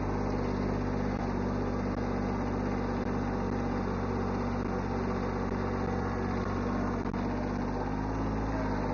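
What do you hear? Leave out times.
1981 Kubota B7100 HST diesel tractor's small three-cylinder engine running.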